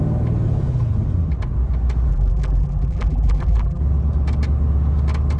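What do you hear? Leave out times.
C6 Corvette Grand Sport's LS3 6.2-litre V8 running, heard from inside the cabin.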